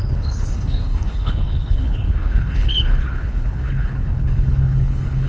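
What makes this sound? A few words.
bird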